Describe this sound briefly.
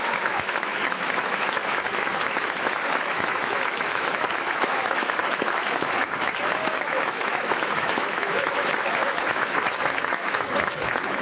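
A large audience applauding steadily.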